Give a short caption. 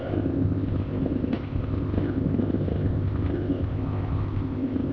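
Enduro dirt bike engine heard from on board while riding a rough trail, its revs rising and falling continuously with the throttle.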